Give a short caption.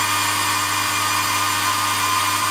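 Milling machine spindle running steadily with a whining hum, turning a 1.5 mm end mill that is being fed down in small steps into an aluminium cylinder head to mill out a broken tap.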